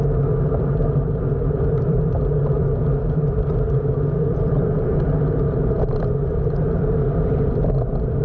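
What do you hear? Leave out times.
Steady, loud rumble of wind and road noise on a camera riding along on a moving bicycle, unchanging throughout.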